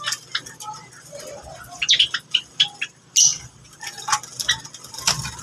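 Java sparrows bathing in a shallow bowl of water: an irregular run of short splashes and patters from wings beating the water, with brief high chirps among them. The sharpest sound comes about three seconds in.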